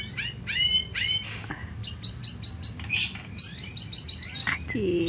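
White-rumped shama (murai batu) singing in its cage. It gives a string of repeated downward-sliding whistles, then a quick run of short, high chattering notes.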